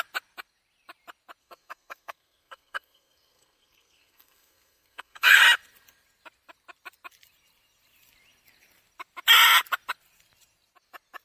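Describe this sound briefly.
Red junglefowl hen calling.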